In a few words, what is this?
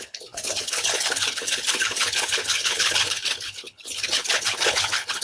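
whisk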